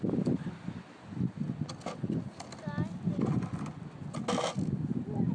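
Snow shovel blade scraping and knocking unevenly on a slushy asphalt driveway as a toddler pushes it, with a short, sharper scrape about four and a half seconds in. A small child's brief vocalisation comes about two and a half seconds in.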